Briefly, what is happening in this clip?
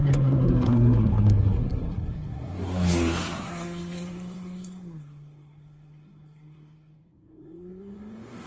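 McLaren 570S twin-turbo V8 with AWE performance catalysts and exhaust, heard from inside the cabin.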